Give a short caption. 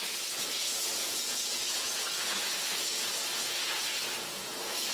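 Pet grooming dryer blowing a loud rush of air over a short-coated dog, with a steady motor tone under it. The rush swells and dips over and over as the nozzle is moved. It is running below full power.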